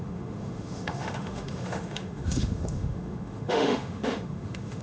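Small clicks and taps of a plastic Iron Factory Dubhe action figure being handled and set into a pose on a textured mat. A short, louder hissing sound comes about four seconds in.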